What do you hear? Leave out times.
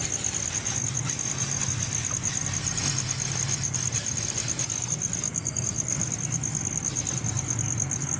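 Steady high-pitched insect drone, pulsing slightly, with a low hum coming and going underneath.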